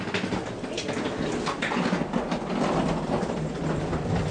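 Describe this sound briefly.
SJEC machine-room-less traction elevator in motion: a steady low hum of the car travelling, with scattered clicks and knocks through the ride.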